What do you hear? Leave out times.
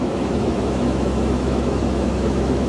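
Diesel engine of a JCB backhoe loader running steadily as it works.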